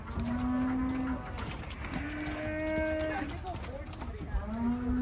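Sheep bleating: three long, level calls of about a second each, with shorter calls from other animals overlapping between the second and third.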